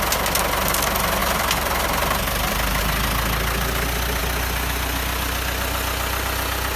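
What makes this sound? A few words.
tractor engine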